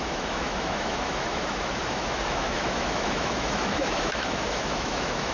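A mountain stream running steadily, with a short sharp click about four seconds in.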